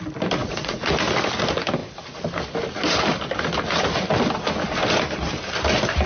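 Irregular crinkling and rustling of packaging being rummaged through and handled, with dense crackles and a few sharper rustles.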